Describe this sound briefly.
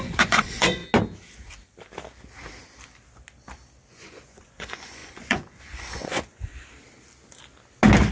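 Stihl MS 250 two-stroke chainsaw being pull-started on full choke: about a dozen quick yanks of the recoil starter cord, each a short rasping whirr as the engine turns over.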